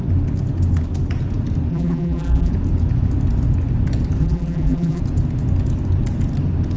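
Typing on a computer keyboard: a run of quick, irregular keystroke clicks over a low steady hum.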